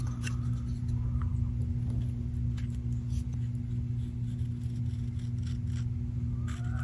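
Carving knife taking light slicing cuts on the outside of a dried wooden spoon's bowl: faint, short scraping strokes, a few more near the end, over a steady low hum.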